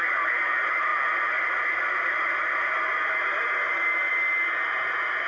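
Steady hiss of static from a freeband radio's speaker with the squelch open on a quiet channel, no station coming through. A brief faint whistle comes through about four and a half seconds in.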